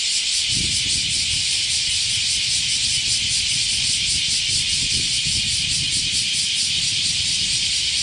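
A chorus of bear cicadas (kumazemi) singing all at once: a dense, steady, high-pitched drone with a fast, even pulse, over a low rumble.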